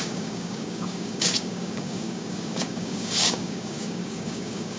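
An eraser rubbing on drawing paper in four short scrubbing strokes; the longest and loudest is about three and a half seconds in.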